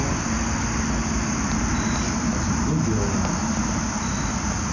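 A steady, high-pitched chorus of insects, over a low background rumble.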